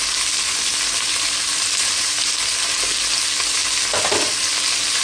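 Chicken bones and sliced onions sizzling steadily in olive oil in a stainless steel pot. A brief knock about three and a half seconds in.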